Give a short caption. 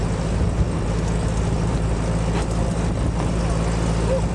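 Engine of an open 1944–45 military vehicle running steadily on the road, with wind rushing on the microphone.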